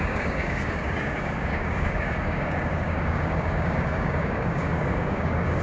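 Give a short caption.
Steady background rumble and hiss with no distinct events.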